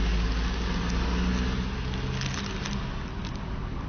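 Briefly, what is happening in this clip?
Plastic bread bags crinkling as they are handled, over a steady low rumble and distant voices.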